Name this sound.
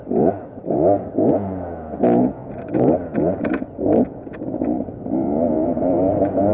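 motorcycle engine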